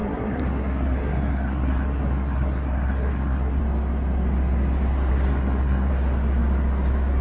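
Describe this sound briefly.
Large ro-ro ferry's engines under way: a steady low drone with a few constant hum tones.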